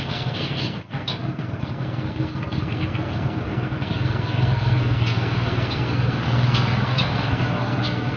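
Rural outdoor ambience: a steady low hum with short high bird chirps scattered through it, and a brief dip in level about a second in.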